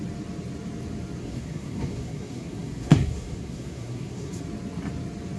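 Electric blower of an inflatable waterslide running with a steady hum, broken once about three seconds in by a single sharp knock.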